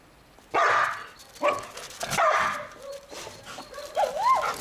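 Belgian Malinois barking sharply three times, then a short wavering whine near the end.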